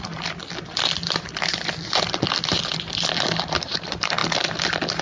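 Foil wrapper of a Pokémon card booster pack crinkling as it is torn open and handled, a dense crackle that gets busier about half a second in.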